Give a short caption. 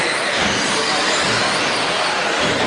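Several 1/10-scale electric short-course RC trucks racing together, their motors whining up and down in pitch as they speed up and slow down.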